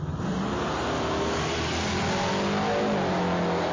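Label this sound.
pickup truck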